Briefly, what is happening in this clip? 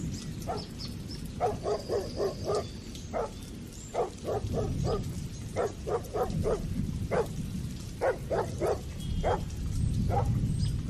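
A dog barking.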